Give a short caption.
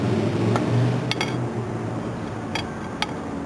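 Several sharp metallic clicks and taps of a screwdriver against the Weber 32/36 carburettor's top-cover screws.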